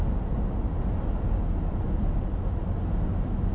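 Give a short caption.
Steady road noise inside a car's cabin at highway speed: an even rumble of tyres and wind, heaviest in the low end, with no changes.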